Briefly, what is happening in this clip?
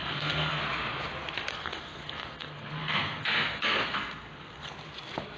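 Paper, cardboard and plastic packaging rustling and crinkling as a parcel is unpacked by hand.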